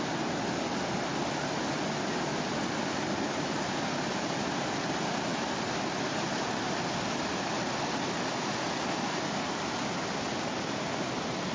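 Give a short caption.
Heavy ocean surf breaking on the shore: a steady, loud rush of waves.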